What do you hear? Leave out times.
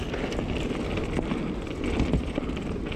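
Mountain bike riding over a rough trail: steady tyre and wind noise on the microphone, with scattered knocks and rattles.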